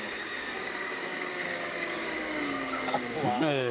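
Countertop blender motor running at speed, its pitch falling over the last second or so as it is turned down, then cutting off sharply.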